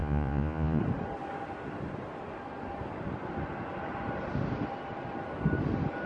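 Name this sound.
wind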